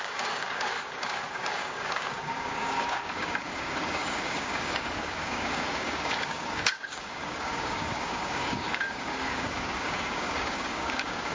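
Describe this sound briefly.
Truck-mounted core drilling rig running while drilling, its engine and drill drive making a loud, steady mechanical din with a few wavering whining tones. A few sharp knocks and clanks from the rig.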